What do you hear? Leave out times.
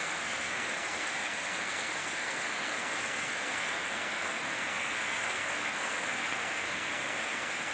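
Heavy rain falling steadily on a muddy yard and foliage, with water streaming off a roof edge.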